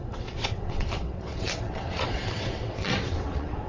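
Tarot cards handled and laid out one by one on a table: about half a dozen short, sharp card snaps and taps, the loudest about three seconds in.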